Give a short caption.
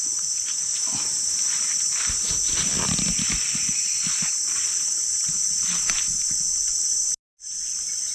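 A steady, high-pitched drone of insects throughout.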